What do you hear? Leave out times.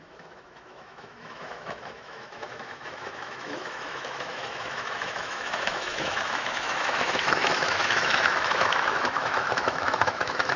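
Model Intercity 125 (Class 43 HST) train running along the layout's track.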